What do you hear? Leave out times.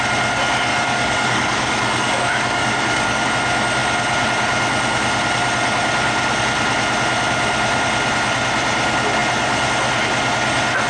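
Heavy diesel engine idling steadily, with a steady high whine riding over its low hum.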